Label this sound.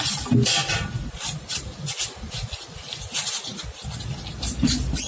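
rat pinky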